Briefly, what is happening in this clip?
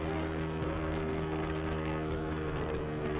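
Yamaha Vixion R's single-cylinder engine through a Pro Liner TR1 full-system aftermarket exhaust, heard on board while riding.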